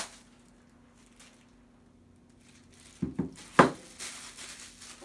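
A Milwaukee M18 battery pack being handled and set down on a tabletop: a few light clicks, then a sharp knock about three and a half seconds in, followed by light rustling and handling noise. A faint steady hum runs underneath.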